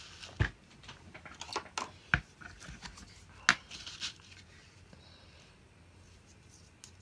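Paper envelopes and washi tape rustling as they are handled on a cutting mat, with a few sharp taps as small bottles are set down on the mat, the loudest just under three and a half seconds in.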